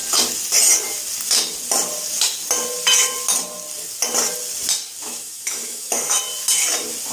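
Steel ladle scraping and knocking against a steel kadai as diced potatoes are stirred and fried in oil, with a sizzle underneath. About two strokes a second, some with a short metallic ring, growing fainter near the end.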